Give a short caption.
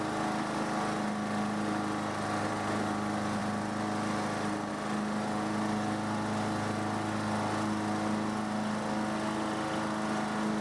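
Riding lawn mower's Briggs & Stratton engine running steadily under mowing load, a constant drone with no change in speed.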